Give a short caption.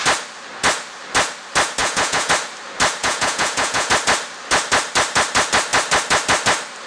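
Glock 22 pistol with a 9mm conversion barrel firing 9mm rounds semi-automatically.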